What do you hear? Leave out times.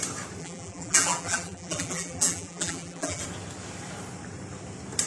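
A metal spoon stirs chicken pieces in a nonstick pot, making irregular scrapes and clinks against the pot, over a steady hiss of the chicken frying.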